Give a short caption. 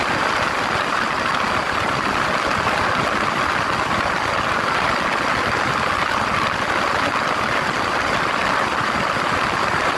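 Yamaha 150 cc single-cylinder motorcycle cruising steadily at highway speed, its engine drone blended with a constant rush of wind and road noise, with a thin steady high whine on top.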